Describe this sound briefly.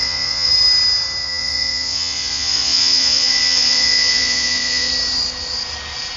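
Align T-Rex 600 RC helicopter in flight: a thin, high-pitched whine from its motor and rotors that shifts slightly in pitch.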